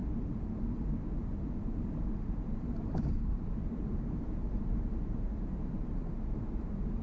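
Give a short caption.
Steady low road rumble of a car driving at highway speed on a concrete bridge deck, heard from inside the car.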